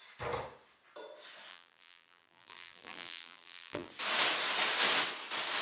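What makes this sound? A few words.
paper wrapping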